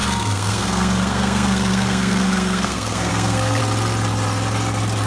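Avenger monster truck's supercharged V8 engine running steadily at low throttle, its note shifting slightly about two and a half seconds in.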